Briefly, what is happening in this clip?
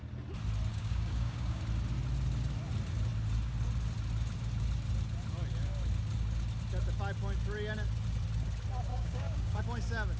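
Engine of an open tube-frame sports car idling steadily with a low, loud note, with people talking over it.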